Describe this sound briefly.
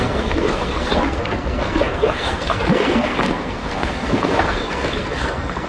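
Water lapping and sloshing at a rocky shoreline over a low steady rumble, with a few short faint splashes or knocks.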